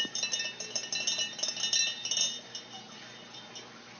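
A magnetic stir bar thrown off its coupling on a Stir-Plate 3000, clattering and clinking irregularly against the bottom of a glass jar of water. The rattling dies away about two and a half seconds in.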